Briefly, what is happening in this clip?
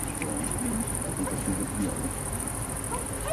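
Insects trilling steadily in the grass, a high-pitched, fast-pulsing buzz.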